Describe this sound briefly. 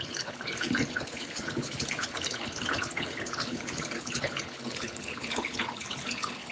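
Bath tap running, with water splashing steadily into a filling bathtub.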